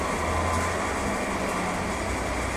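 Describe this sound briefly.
Inside a 1992 Nissan Diesel U-UA440LSN city bus standing still, its diesel engine idling with a steady low rumble while traffic passes outside.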